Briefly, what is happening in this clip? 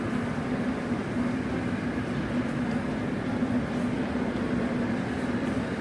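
Steady rumbling din of an underground metro station's passageways, with a constant low hum running under it.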